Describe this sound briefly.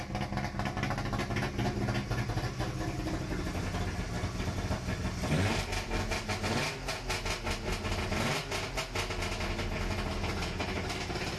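Newly built, tuned two-stroke three-cylinder engine of a 1961 Saab 96 running.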